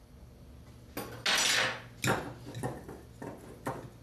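Small metal tools clinking and knocking on the workbench: about six short clatters over three seconds, the first and loudest about a second in, the rest lighter, over a faint steady hum.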